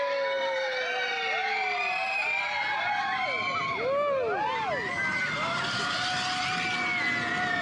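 Roller coaster riders screaming and whooping, many voices overlapping in long rising and falling cries over the rushing noise of the moving train.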